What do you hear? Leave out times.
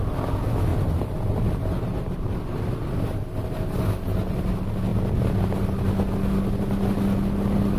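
Car engine and road noise heard from inside the cabin while driving.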